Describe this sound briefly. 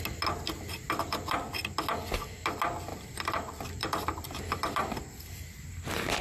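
A metal wrench clicking and clinking on bolts as they are worked loose beside the combine's reel-drive sprocket.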